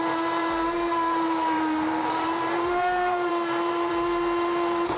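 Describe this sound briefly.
Bosch GSB 185-LI 18 V cordless hammer drill boring into concrete with a 6 mm bit, the motor running at a steady high whine with a grinding rasp.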